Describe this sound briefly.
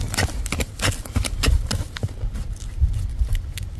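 Hands pulling wild plants from stony soil.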